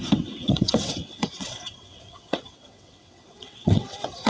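Scattered light clicks and knocks from a plastic electric kettle and its base being handled, with a louder cluster of knocks near the end.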